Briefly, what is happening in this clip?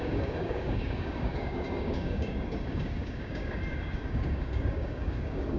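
Freight train of mixed boxcars, tank cars and covered hoppers rolling steadily past, a continuous rumble and rattle of wheels on rail.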